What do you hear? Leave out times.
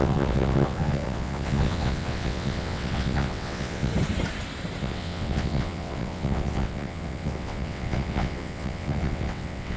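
Metre-gauge railway coaches rolling past on an adjacent track.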